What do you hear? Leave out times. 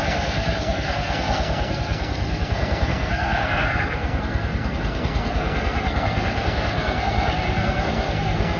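An engine running steadily at an even speed, with a fast pulsing beat and a rushing noise over it, heard from the moving vehicle that carries the camera.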